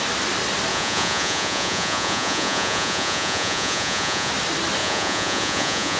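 A steady, even hiss with nothing standing out from it.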